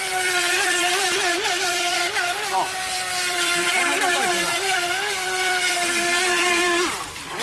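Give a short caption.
FT007 RC speedboat's electric motor whining at speed, its pitch wavering up and down continuously.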